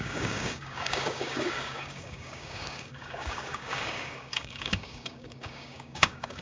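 A hooked bass splashing and thrashing at the water's surface beside a boat as it is reeled in. This is followed, from about four seconds in, by a series of sharp knocks as the fish is swung aboard and flops on the boat deck.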